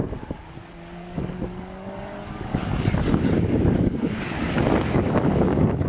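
A car engine accelerating, its pitch rising steadily. From about two and a half seconds in, a louder rushing noise takes over, with wind buffeting the microphone.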